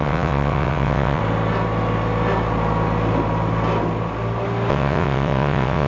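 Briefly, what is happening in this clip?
Lawn mower engine running steadily under load.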